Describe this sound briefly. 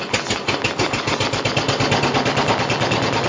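John Deere 214 garden tractor's single-cylinder Kohler engine on a cold start.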